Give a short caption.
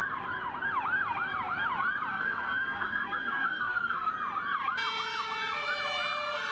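Sirens of several fire engines on an emergency run: overlapping wailing sirens rising and falling out of step with each other.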